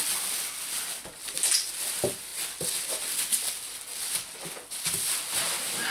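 Plastic bubble wrap rustling and crinkling as it is pulled off a cardboard box, with a few light knocks.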